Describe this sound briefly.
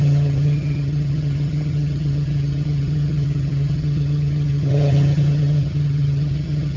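Car engine heard through an aftermarket muffler's dual oval tailpipes, with no silencer insert fitted.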